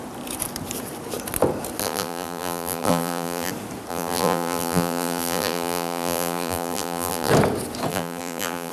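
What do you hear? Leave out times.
Plastic push-pin retainers on a Jeep Grand Cherokee's bumper filler panel being pried out with a trim tool: scattered light clicks and scrapes.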